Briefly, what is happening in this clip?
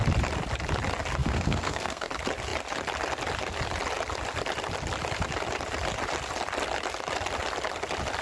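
Steady rain falling, an even hiss of drops throughout, with a few low rumbles now and then.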